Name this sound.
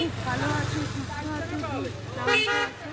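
car horn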